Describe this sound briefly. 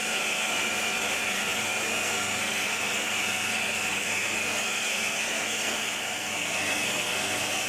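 Very-high-pressure water jet from a robotic pressure washer spraying a wall, a loud steady hiss.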